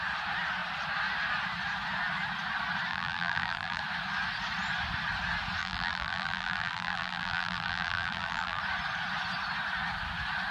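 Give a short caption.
A huge flock of snow geese calling all at once as they fly: a dense, steady din of countless overlapping honks. A low rumble runs underneath.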